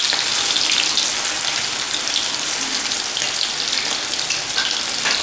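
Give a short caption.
Batter-coated chicken pakora pieces deep-frying in hot oil.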